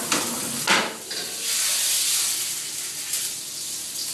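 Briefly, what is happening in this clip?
Butter sizzling in a hot stainless-steel wok.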